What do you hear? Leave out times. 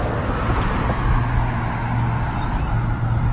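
Road traffic: cars passing on the street, their tyre noise swelling and fading, with wind buffeting the microphone.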